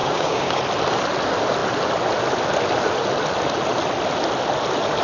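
Steady rush of the Tellico River's current, a flowing mountain trout stream.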